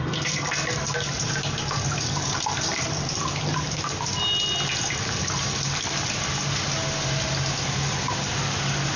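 Drops of boondi batter sizzling and crackling in hot frying oil as they fall through a perforated ladle. The sizzle starts about half a second in and then stays steady and dense.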